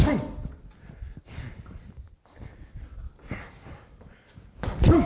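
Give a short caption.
Gloved punches landing on a TKO hanging heavy bag.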